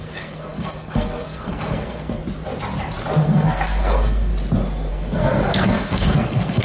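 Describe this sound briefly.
Goldendoodles play-wrestling on a leather sofa.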